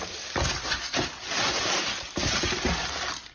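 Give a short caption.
Packaging being handled as a soundbar is lifted out of its styrofoam insert: plastic wrap crinkling and rustling, with a string of knocks and thunks.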